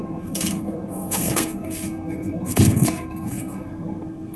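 Cardboard box and packing paper being rustled and handled as a ceramic mug is lifted out, with a louder knock about three seconds in, over a steady low hum.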